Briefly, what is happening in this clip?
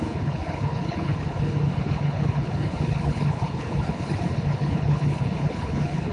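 Steady low mechanical drone of shipboard machinery, unbroken throughout.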